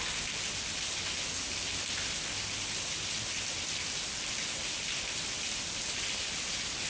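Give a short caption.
Heavy rain falling steadily, an even hiss with scattered sharper drop impacts.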